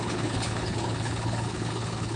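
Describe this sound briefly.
Tractor diesel engines.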